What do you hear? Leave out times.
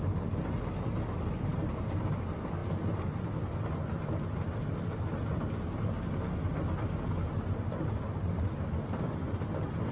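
Fast-flowing flash floodwater rushing along a city street: a steady, dense rushing noise with a heavy low rumble.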